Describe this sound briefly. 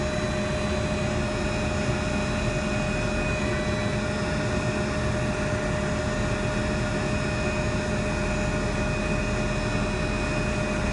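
Helicopter in flight heard from on board: a steady, loud engine and rotor drone with constant whining tones over a low rumble.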